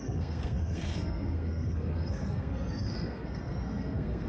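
Birds calling, a run of short high chirps about two to three a second, over the steady low hum of city traffic. A brief hiss comes about a second in.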